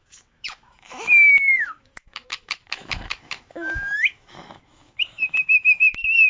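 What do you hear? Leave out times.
Rose-ringed (Indian ringneck) parakeet whistling.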